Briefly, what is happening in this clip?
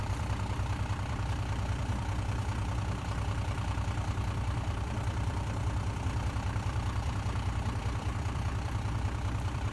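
An engine idling with a low, even rumble that holds steady throughout.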